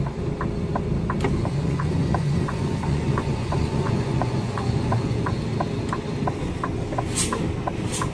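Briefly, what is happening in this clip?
Diesel engine of a loaded brick-delivery lorry running at low revs as it creeps along.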